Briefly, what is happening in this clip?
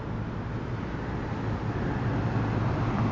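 Cars passing on a road, their tyre and engine noise swelling and fading several times over a steady traffic background.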